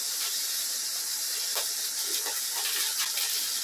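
Scissors cutting open a plastic mailer bag: a few faint snips and crinkles over a steady hiss.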